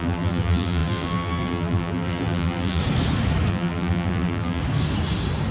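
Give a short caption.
Outdoor ambience: a steady low rumble with brief high chirps and clicks scattered through.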